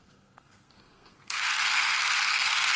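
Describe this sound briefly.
Revue Super 8 Pocket L cine camera's electric film-drive motor running.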